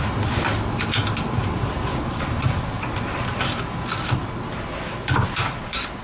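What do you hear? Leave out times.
Scattered light clicks and taps of a small hand tool working at the governor gear and its retaining clip in an engine's aluminium side cover.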